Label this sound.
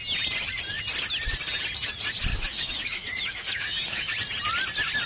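songbirds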